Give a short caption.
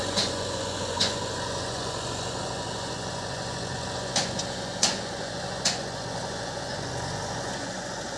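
Diesel engines of a JCB backhoe loader and a John Deere tractor running steadily at idle.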